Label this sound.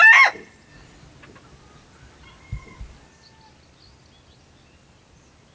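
rooster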